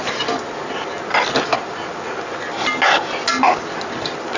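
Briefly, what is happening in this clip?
Irregular light metallic clinks and taps of small copper boiler parts being handled and fitted by hand on a workbench.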